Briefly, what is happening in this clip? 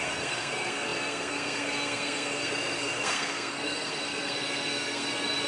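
Guillotine shear cross-cutting unit for rigid flooring boards running, with a blade and counter-blade. A steady mechanical noise carries several steady whining tones.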